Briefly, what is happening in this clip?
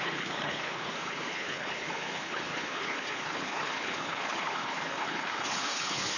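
Small engine of a portable hydraulic rescue-tool power unit running steadily.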